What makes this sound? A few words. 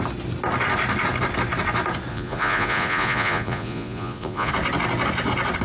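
scratch-off ticket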